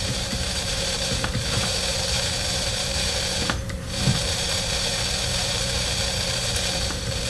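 Vintage DeArmond 1802 Weeper wah pedal's circuit heard through a guitar amp, idle: a steady hum and hiss with a few faint crackles, which is very noisy. The owner takes it for a noisy circuit, most likely a noisy transistor or the inductor.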